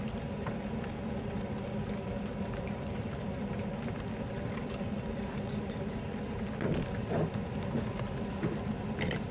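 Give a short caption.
A steady low hum runs throughout.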